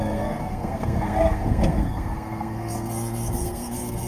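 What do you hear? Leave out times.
Radio-controlled car driving along an asphalt path, its motor humming steadily over a rough rumble of its tyres on the pavement, with longboard wheels rolling on the asphalt as well.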